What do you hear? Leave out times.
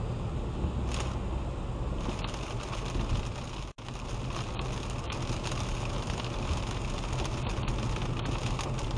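Steady road noise inside a car driving on a wet road in the rain: tyres hissing on the wet surface under a low hum, with a dense crackle of raindrops hitting the windshield.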